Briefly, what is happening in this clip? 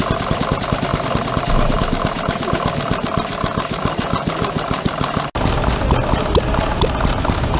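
Miniature home-built single-cylinder four-stroke stationary engine running at a steady, rapid, even beat of firing strokes.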